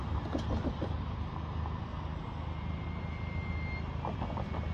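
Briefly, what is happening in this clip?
Road traffic crossing a multi-track railroad grade crossing: a steady low rumble of passing cars.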